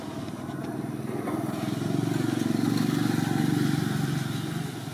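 A motor vehicle's engine running, swelling louder about two seconds in and fading again near the end, as a vehicle passing by would.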